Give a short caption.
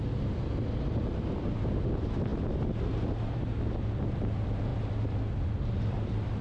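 Heavy wind noise buffeting the microphone of a motorcycle moving at road speed, with a steady low drone underneath.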